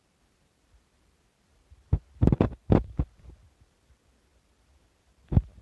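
Handling noise on a handheld camera: a quick cluster of about five sharp thumps and knocks about one and a half seconds in, then two or three more near the end, with near silence between.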